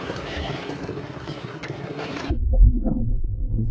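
Wind and sea hiss on the microphone aboard a small boat. About two and a half seconds in, it cuts abruptly to muffled underwater sound: a low rumble with scattered clicks and knocks, as picked up by a camera held underwater by a snorkelling spearfisher.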